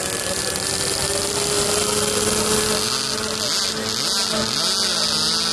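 Electric motor of a scratch-built Depron RC model F-14 jet running steadily in flight, its pitch creeping up slightly.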